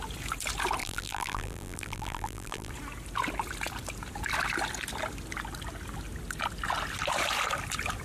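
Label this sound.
water splashing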